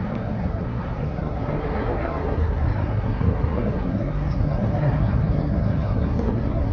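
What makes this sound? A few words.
engine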